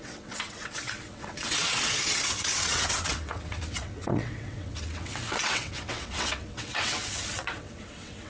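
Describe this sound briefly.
A paper envelope being opened and a card drawn out.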